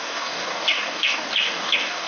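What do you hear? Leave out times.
Flowing water giving a steady rushing.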